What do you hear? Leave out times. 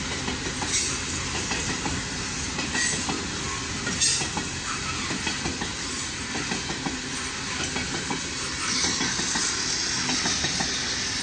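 CSX freight train's locomotive horn blowing for the grade crossing.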